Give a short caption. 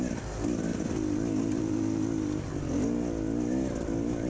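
Sherco 300 SEF dirt bike's single-cylinder four-stroke engine, heard from on the bike, revving up and backing off again and again as it is ridden along a trail.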